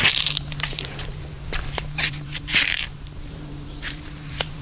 quarry, Marušići, Croatia - void voices - stony chambers of exploitation - walking
Koper, Slovenia, 22 July 2015